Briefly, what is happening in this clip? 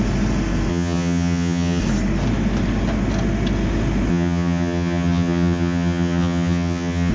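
JCB 4CX backhoe loader's diesel engine running steadily under load as the backhoe hydraulics work the arm and bucket through gravel. Scattered scrapes and knocks from the bucket in the gravel, clustered at a couple of points.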